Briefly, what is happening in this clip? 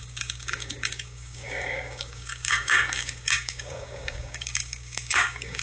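An old, partly decomposed mango seed husk being torn open by gloved fingers: faint tearing and crackling of the fibrous husk.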